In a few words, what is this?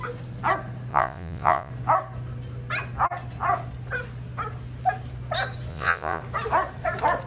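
dog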